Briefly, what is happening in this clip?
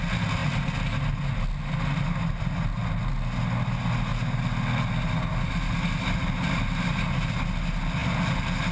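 Honda Gold Wing motorcycle engine running steadily at road speed, under a constant rush of wind over the bike-mounted camera.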